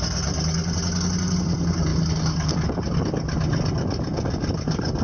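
A motor vehicle engine running, a steady low hum over a constant rumble; the hum fades out about two-thirds of the way through.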